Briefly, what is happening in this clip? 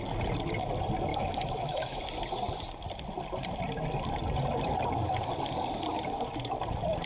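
Scuba diver breathing through a regulator, heard underwater: slow breaths, each inhale a short high hiss and each exhale a long gurgling rush of bubbles, about four in all.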